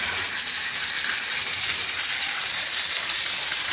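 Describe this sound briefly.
Battery-powered toy train running along its track: a steady, fast rattle of its small motor and wheels.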